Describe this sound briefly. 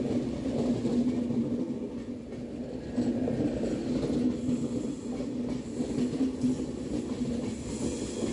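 Passenger coaches of an express train rolling past on the track, a steady loud rumble of wheels on rails.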